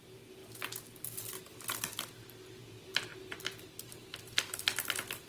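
Small scattered clicks and taps of gold-tone metal earrings being handled and turned over in the fingers, coming more often near the end, over a faint steady low hum.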